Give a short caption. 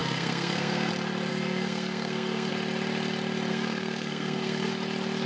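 Engine of a homemade helicopter running with its rotor turning; the revs rise and fall several times.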